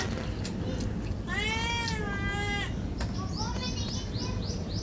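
A cat meowing: a short meow at the start, a long drawn-out meow whose pitch rises and falls about two seconds in, then a quick run of short, high, falling chirps near the end.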